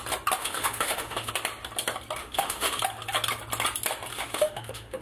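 Stainless steel cocktail shaker being shaken hard, with ice rattling inside in a fast, continuous clatter.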